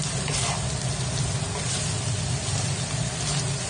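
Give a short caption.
Fried rice sizzling in a non-stick pan as it is stirred and tossed with a spatula, over a steady frying hiss. A few sharp knocks of the spatula against the pan cut through.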